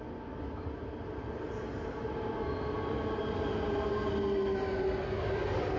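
ČD class 471 CityElefant double-deck electric train running in along the platform and past close by, its rumble growing steadily louder. Over the rumble is a whine made of several tones that slowly fall in pitch.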